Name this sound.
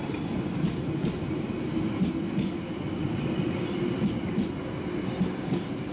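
subway train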